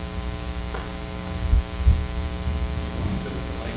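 Steady electrical mains hum in the sound system, a buzz with many even overtones, with a short low thump a little before the middle.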